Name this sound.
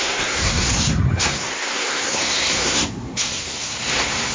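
spray gun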